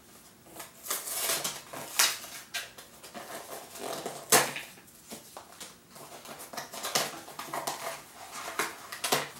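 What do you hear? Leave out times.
Handling noise from a small cardboard toy box and plastic wrapping being opened: irregular crinkling, rustling and small clicks as a mini vinyl figure is pulled out and unwrapped.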